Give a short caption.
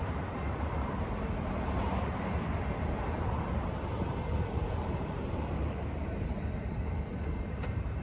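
Steady low rumble of rail yard and train noise, with no horn or distinct event.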